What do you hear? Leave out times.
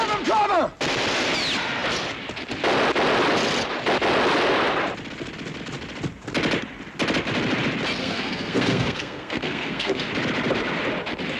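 Long bursts of machine-gun fire mixed with other gunfire, dropping off briefly a few times.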